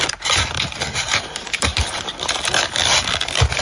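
Hands handling a cardboard earbud box and its insert: light rustling and scraping with scattered small clicks and taps, a couple of them sharper about two seconds in.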